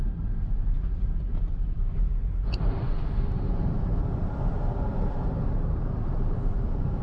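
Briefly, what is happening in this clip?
Car engine and tyre noise heard from inside the cabin while driving, a steady low rumble.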